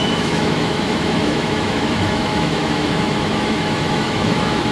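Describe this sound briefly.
Traction elevator car travelling down its shaft, with a steady running hum and rumble.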